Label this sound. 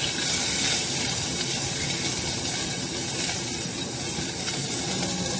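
cooking pot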